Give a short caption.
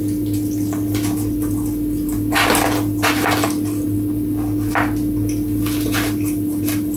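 Eating sounds: a fork tapping and scraping in foam takeaway boxes, and chewing. Light clicks are scattered throughout.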